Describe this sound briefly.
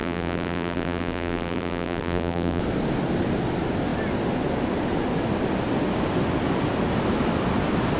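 Breaking ocean surf from a hurricane swell.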